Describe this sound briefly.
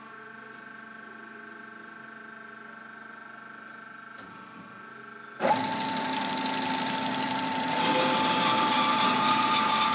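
Bomar Individual 510/330 GA horizontal metal-cutting bandsaw.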